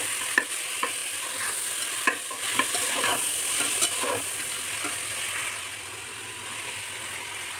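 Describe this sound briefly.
Chopped onions and vegetables frying in oil in an aluminium pressure cooker, sizzling while a metal spoon stirs and scrapes against the pan in short clicks.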